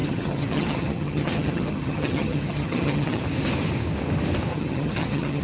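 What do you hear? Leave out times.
Indian express passenger train running over a steel truss railway bridge, heard from aboard a coach: a loud, steady rumble with a continual clatter of wheel clicks.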